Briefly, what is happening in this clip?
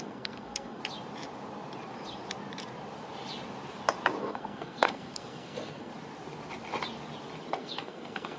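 Light metallic clicks and taps from handling the metal housing and small parts of a starter motor during reassembly.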